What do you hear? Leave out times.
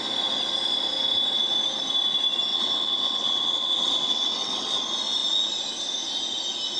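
Amtrak Superliner passenger cars rolling slowly past, their steel wheels squealing against the rail in a steady high-pitched screech.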